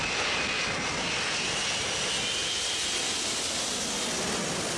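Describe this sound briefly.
Korean Air Airbus A380 on final approach passing low overhead, its four Engine Alliance GP7200 turbofans making a loud, steady jet roar with a high whine over it.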